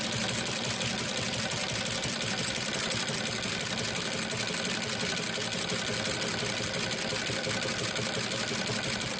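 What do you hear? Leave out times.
Two-axis brush tufting machine running steadily as it punches bristle tufts into a wooden brush block.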